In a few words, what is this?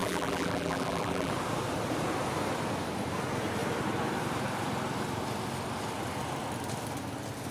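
traffic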